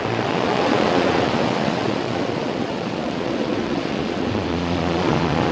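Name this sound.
ocean surf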